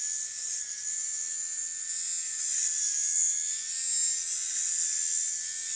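Small battery-powered rotary facial razor buzzing steadily as it is worked in small circles over the cheek, a high-pitched whine whose pitch wavers slightly.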